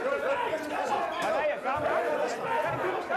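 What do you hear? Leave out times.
Several people shouting and talking over one another at once, loud and tangled, during a physical scuffle.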